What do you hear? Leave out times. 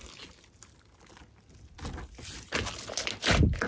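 Glossy slime being pressed, poked, stretched and squeezed by hand: clusters of sticky crackles and pops as trapped air bursts, with a couple of short quiet pauses.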